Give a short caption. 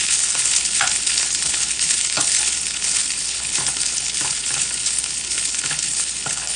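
Garlic fried rice sizzling in oil in a nonstick frying pan as it is stirred and turned, with a steady hiss and scattered light taps and scrapes of the wooden spatula against the pan.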